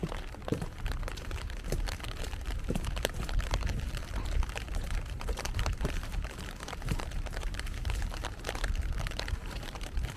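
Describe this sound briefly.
Rain falling steadily, with a dense, irregular patter of close raindrops ticking over a low rumble.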